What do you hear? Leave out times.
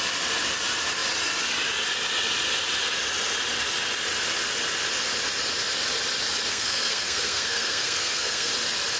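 Homemade turbojet built from a car turbocharger, running steadily: a loud, constant rushing hiss with a thin high whine over it.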